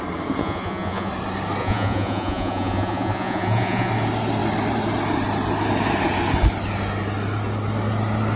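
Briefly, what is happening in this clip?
Mahindra Thar 4x4's engine running at high revs as its wheels churn through a wet, muddy field.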